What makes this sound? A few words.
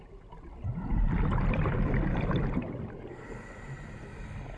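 water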